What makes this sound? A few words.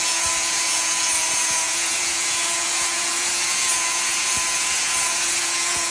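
angle grinder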